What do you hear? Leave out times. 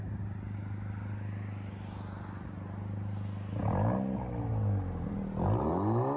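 2019 Honda Civic Si's 1.5-litre turbocharged four-cylinder idling through a muffler-delete exhaust with quad tips.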